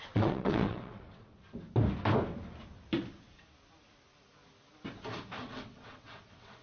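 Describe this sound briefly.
2x4 lumber being handled: irregular wooden knocks and thuds as boards are moved and set down, with some scraping, and quieter gaps in between.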